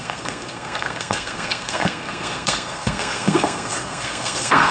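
Upholstery fabric sample books being handled: swatch pages rustling and flapping as they are turned, with soft knocks of the book on the table and a louder swish near the end.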